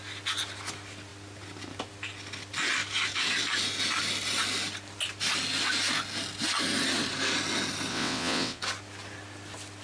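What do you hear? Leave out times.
Small balsa plane shaving down the balsa trailing edge of a model glider wing.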